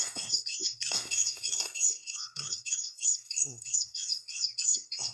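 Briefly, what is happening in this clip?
Barred rail calls: a fast, unbroken string of high, repeated notes.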